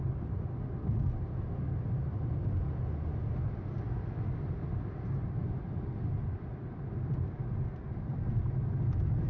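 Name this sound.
car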